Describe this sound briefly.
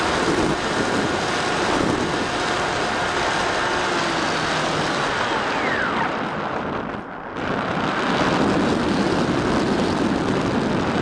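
Bixler 3 RC glider's electric motor and propeller heard from on board.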